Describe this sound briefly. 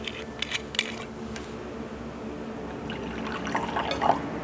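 Red wine poured from a bottle into a wine glass, with light clinks and clicks of glass and bottle.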